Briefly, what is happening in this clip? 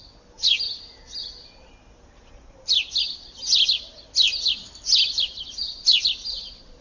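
A bird chirping: repeated short, sharp, high chirps in quick runs with brief pauses between them.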